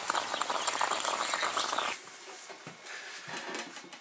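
Stainless-steel Bialetti moka pot on a camp stove, coffee bubbling and sputtering up through the spout as it brews, in a dense crackle that breaks off about halfway through, leaving only a faint hiss.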